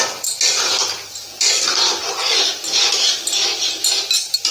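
A long metal spatula stirring and scraping through thick dal gravy in a metal kadhai, with a few sharp clinks of metal on the pan.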